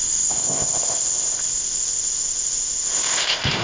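Two handheld facial mist sprayers misting onto a fluffy microphone cover, making a steady high hiss that stops about three and a half seconds in, followed by a few faint clicks.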